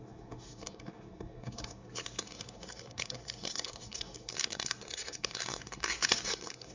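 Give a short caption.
A trading-card pack wrapper being crinkled and torn open by hand.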